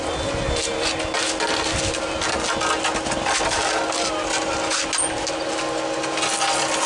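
Tobacco leaf bundles being hung on the wooden rails of a drying barn: scattered knocks, clicks and leaf rustling over a steady hum.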